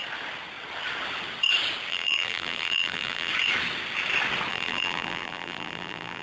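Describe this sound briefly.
Muddy flash-flood water running fast through a street, a steady rushing noise.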